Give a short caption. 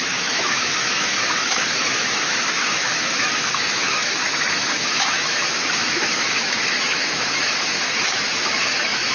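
Several 14-inch neon sparklers burning together.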